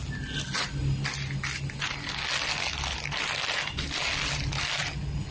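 Clear plastic packaging bags crinkling and rustling as they are handled, in a string of bursts that are busiest in the middle and die down near the end.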